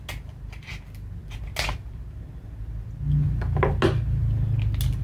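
Kitchen shears snipping through a mini lobster tail's shell: a handful of sharp, separate crunchy snips, then more shell cracking a little later. A low hum comes in about three seconds in.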